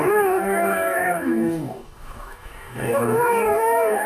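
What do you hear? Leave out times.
Briards howling: two long drawn-out howls.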